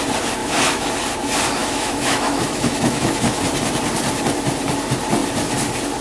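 Cotton bath towel rubbing over a wet cat's fur as it is dried, a run of uneven rustling strokes over a faint steady low hum.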